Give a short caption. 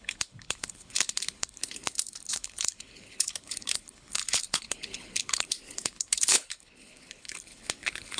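Shiny plastic wrappers of Jubilee chocolate bars crinkling and rustling as handfuls are scooped up and let fall, with a wrapper being torn open.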